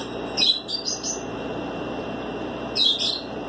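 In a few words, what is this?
raccoon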